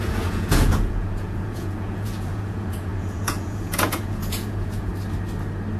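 A few light clicks and taps from a metal palette knife against the cake board and turntable, the loudest about half a second in, over a steady low hum.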